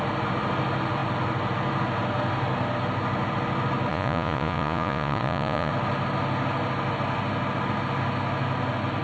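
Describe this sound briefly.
A large engine running steadily, an even drone with no change in speed.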